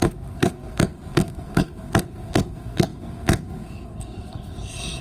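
A hammer strikes an iPhone lithium-ion battery lying on concrete: about nine sharp blows at a steady two to three a second. After the blows stop, a short faint hiss follows.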